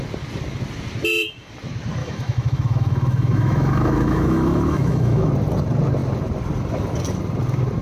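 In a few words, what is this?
motorcycle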